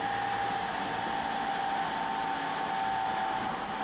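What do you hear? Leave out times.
JR East E231 series electric train running, heard from on board: steady rolling noise with a steady whine under it.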